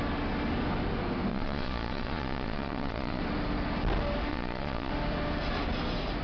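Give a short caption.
CAT 5130B hydraulic mining shovel's large diesel engine running steadily under load as the machine moves, with steady whining tones over the engine. A few metal clanks cut through.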